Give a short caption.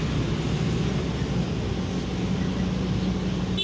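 Fidget spinner spinning freely on its bearing on a granite countertop: a steady low whir, with the spinner's vibration carried through the stone.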